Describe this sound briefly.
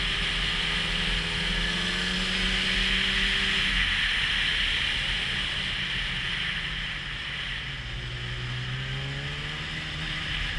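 Snowmobile engine running as the sled travels over snow. Its pitch holds steady.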